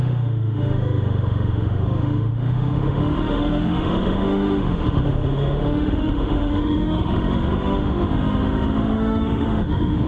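Honda CB500X's parallel-twin engine running under way. The revs sag and then climb steadily, dropping at gear changes about five seconds in and again about nine seconds in.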